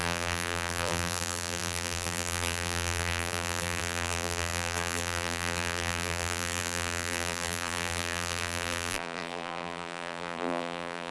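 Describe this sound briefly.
Chunks of lamb searing in deep hot sunflower oil in a giant plov kazan, a steady dense sizzle.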